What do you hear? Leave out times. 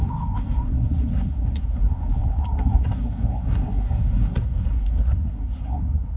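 Vehicle driving on a gravel and dirt road, heard from inside the cabin: a steady low rumble of engine and tyres with scattered clicks of stones.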